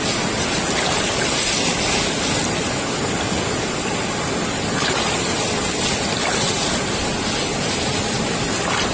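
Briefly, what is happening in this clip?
Shallow mountain river flowing over stones, a steady rush of water, with a few brief clicks.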